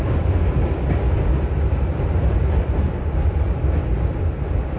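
Steady low rumble of a New York City subway train running on elevated track, heard from inside the car.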